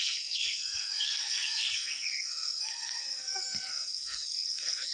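Rural morning ambience: steady high-pitched insect chirring, with birds calling over it in short pitched calls through the middle.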